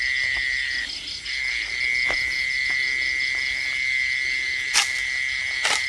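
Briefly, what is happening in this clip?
Night chorus of crickets and other insects trilling steadily.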